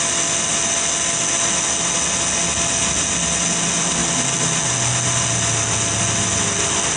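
Steady background hum and hiss, with a faint low drone that comes in about halfway through and grows slightly louder.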